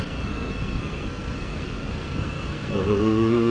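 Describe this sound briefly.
Kawasaki Ninja 300 parallel-twin engine running while under way, with wind rushing over the camera microphone.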